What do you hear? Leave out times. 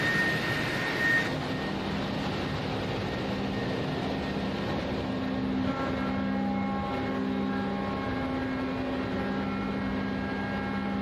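Loud, steady machinery noise of a ship's engine room, running engines and pumps, with a steady high whine over a dense din.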